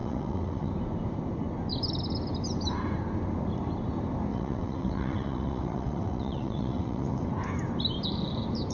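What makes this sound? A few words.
red fox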